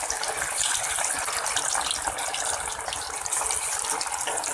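Batter-coated anchovies deep-frying in hot oil in a kadai: a steady sizzle with many small crackles and spits as more pieces are dropped into the oil.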